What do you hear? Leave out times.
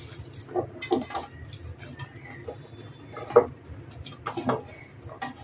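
Irregular knocks and clinks as pieces of raw green mango are dropped into a stainless-steel mixer-grinder jar and gathered off a steel plate.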